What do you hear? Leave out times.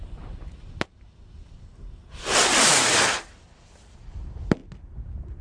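Fireworks going off: a sharp bang.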